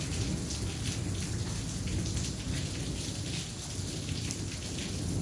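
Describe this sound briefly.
Heavy rain falling in a steady patter, with thunder rumbling low underneath.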